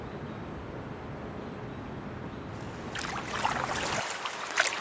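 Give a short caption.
Outdoor river ambience.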